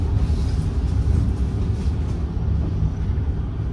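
Steady low rumble of a motor vehicle riding along, engine and road noise heard from inside its cabin, easing slightly toward the end.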